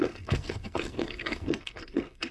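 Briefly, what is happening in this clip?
Close-miked crunching and chewing of crispy, sweet-glazed fried chicken, a steady run of sharp crunches.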